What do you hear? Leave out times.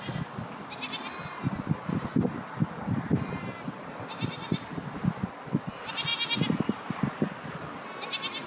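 A herd of goats bleating.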